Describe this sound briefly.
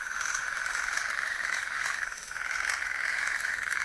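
Tin pop-pop toy steam boat putt-putting as it runs, a steady rapid buzz that breaks off briefly several times. Its wick-heated boiler is turning water to steam and pushing it out of the two pipes in pulses.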